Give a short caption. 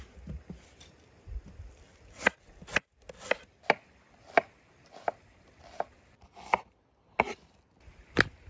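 Kitchen knife slicing an onion on a wooden cutting board.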